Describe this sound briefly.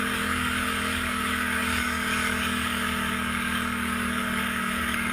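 ATV engine running steadily as the quad rides along a snow-packed trail.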